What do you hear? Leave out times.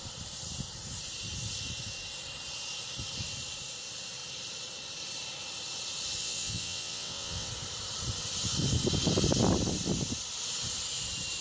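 Model jet turbine in a large-scale BAE Hawk running as the model taxis on grass.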